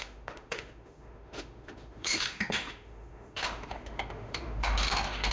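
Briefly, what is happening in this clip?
Hand ratchet wrench clicking in quick strokes on a bolt.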